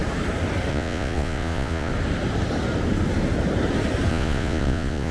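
Steady rushing of ocean surf breaking on the beach, with wind buffeting the microphone.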